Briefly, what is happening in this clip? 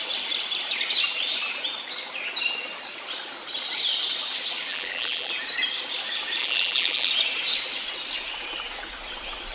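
A dense chorus of many songbirds chirping and trilling at once, thickening and thinning in waves, over a steady rush of flowing water.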